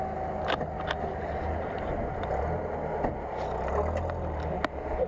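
Off-road 4x4 engine running as the vehicle drives over a rough, rutted mud track, with a steady low rumble and several sharp knocks and rattles.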